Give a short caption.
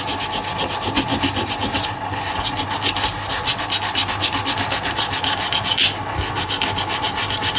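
Fingers and a cotton swab rubbing a small clear plastic model-car window.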